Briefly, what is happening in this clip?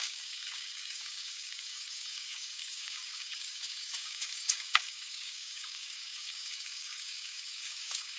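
Knife slicing raw potatoes on a round wooden cutting board: sharp taps as the blade goes through and meets the board, in irregular clusters, over a steady high hiss.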